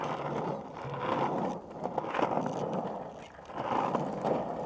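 Skateboard wheels rolling over a rough asphalt path: a gritty rumble that swells and fades every second or two, with a few sharp clicks around the middle.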